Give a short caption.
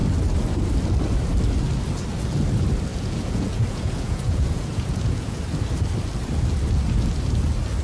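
Steady rain.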